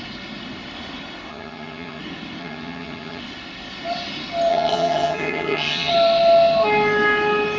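060-DA (LDE2100) diesel-electric freight locomotive approaching with its Sulzer diesel running as a steady low rumble. From about halfway in it sounds its horn in four blasts that alternate between a higher and a lower note.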